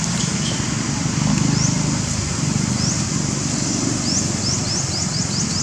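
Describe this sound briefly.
Outdoor ambience.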